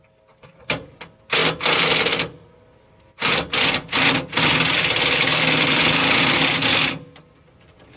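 Handheld cordless power driver run once for under a second, then a few quick blips and a steady run of about three seconds, backing off a fastener on the snow cab's support.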